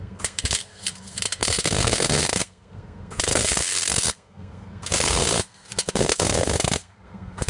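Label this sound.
welder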